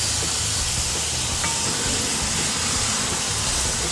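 Steady sizzling hiss of bacon-wrapped tater tots cooking on the grill grate while a honey and maple syrup glaze is brushed over them.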